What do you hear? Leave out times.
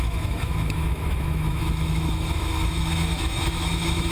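Nissan GT-R's twin-turbo V6, a tuned AAM-800+ build on its low boost setting, pulling hard at track speed.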